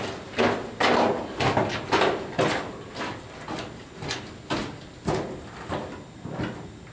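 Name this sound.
footsteps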